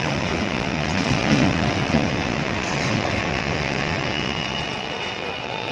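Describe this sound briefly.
Traffic on a city road: a truck and auto-rickshaws passing.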